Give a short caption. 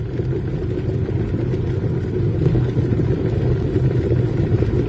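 Kettle heating water toward the boil, steam rising from the spout: a low, noisy rushing that grows steadily louder.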